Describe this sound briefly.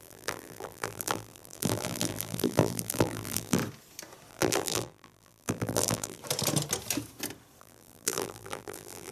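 Irregular clicks, knocks and rustles of objects being handled on a kitchen counter, with a slow cooker's black power cord being pulled out and plugged in.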